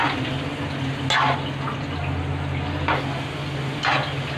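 Stir-frying pancit bihon in a metal wok: a utensil scrapes and knocks against the pan four times as the rice noodles are tossed, over a steady low hum.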